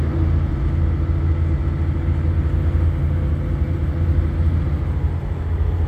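Semi-truck's diesel engine running steadily at highway speed, heard from inside the cab as a low drone with road noise.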